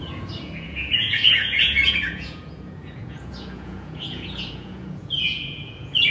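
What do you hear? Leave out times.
Caged red-whiskered bulbul singing.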